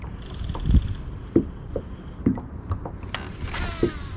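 Wind rumbling on the microphone aboard a plastic fishing kayak, with scattered small knocks and water slaps against the hull about once a second. A short falling whistle-like tone comes near the end.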